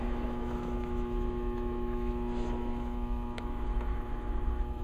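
Steady electrical mains hum: a low tone with a ladder of higher overtones, unchanging throughout.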